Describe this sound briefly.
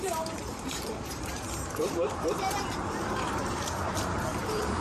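Background chatter of several people, faint and without clear words.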